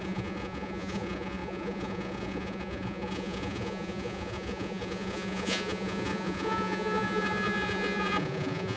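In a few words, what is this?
sandpaper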